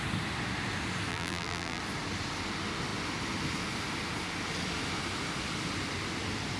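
Rain falling steadily with wind: an even, unbroken hiss.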